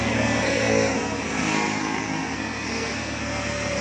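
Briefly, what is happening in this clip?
Road traffic noise.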